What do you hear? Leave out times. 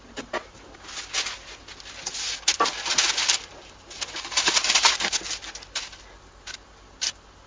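Baking paper rustling and crinkling in two spells as it is spread over a metal baking tin, after a few light knocks and taps.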